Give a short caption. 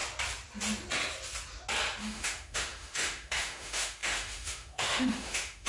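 Hands and forearms tapping and slapping on a rubber gym floor mat in a quick, irregular series, a few strokes louder than the rest, as a person moves up and down between forearm and hand plank.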